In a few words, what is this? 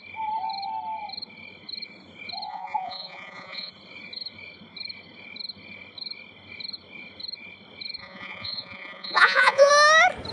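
cricket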